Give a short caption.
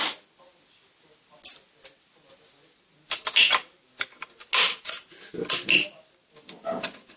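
Intermittent metallic clicks and clinks of an open-end wrench on a clamp nut of a gemstone faceting machine, being tightened to lock the work piece in place.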